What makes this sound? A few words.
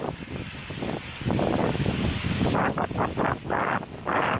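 pistol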